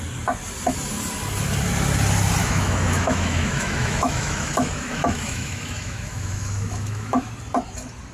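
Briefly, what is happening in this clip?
Large knife chopping fish on a wooden block.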